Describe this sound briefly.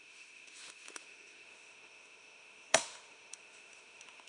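A small wood campfire popping.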